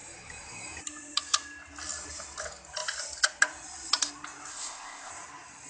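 Sharp metal clicks and clinks from hands working with parts and tools in a pickup's engine bay. A cluster of separate taps falls between about one and four and a half seconds in.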